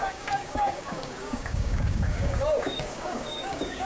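Distant shouting voices of players and spectators around an outdoor soccer field, with a few sharp clicks and a low rumble about two seconds in.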